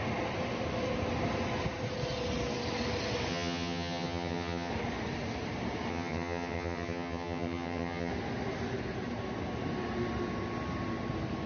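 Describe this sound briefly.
N700-series Tokaido Shinkansen train running past along the platform: a steady, loud rumble of wheels on rail, with a few faint whining tones from the train that sink slightly in pitch.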